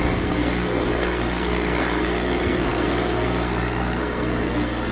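Bezzera espresso machine's pump running steadily while pulling a shot, a low even hum.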